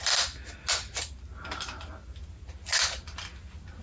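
A few short clicks and rustles from a retractable body tape measure being handled, pulled out and wrapped around the upper arm.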